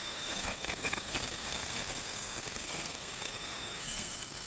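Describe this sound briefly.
A few sharp clicks and taps.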